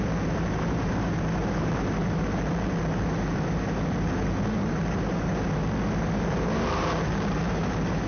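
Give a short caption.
Off-road racing buggy's engine idling steadily, heard from on board the stationary car.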